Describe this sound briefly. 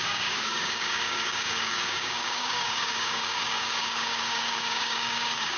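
Electric countertop blender running, blending fruit into juice.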